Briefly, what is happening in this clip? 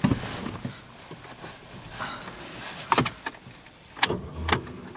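Keys jangling on the ring at the ignition, with scattered clicks and knocks inside a car cabin; the 1991 Ford Escort's 1.4 CVH engine is not running.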